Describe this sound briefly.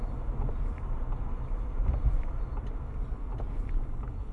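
Steady low rumble of a car's road and tyre noise on wet pavement, heard from inside the cabin while driving.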